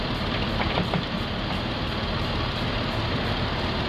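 Jeep Wrangler JK engine idling steadily with a freshly refilled cooling system, running normally with no leaks.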